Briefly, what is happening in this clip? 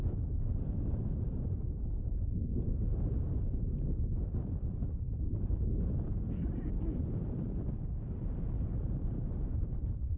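Wind rushing over a helmet-mounted action camera's microphone, along with skis running on snow, during a steady downhill ski run.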